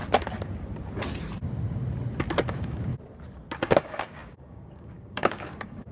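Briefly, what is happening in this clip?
Skateboard wheels rolling on smooth concrete.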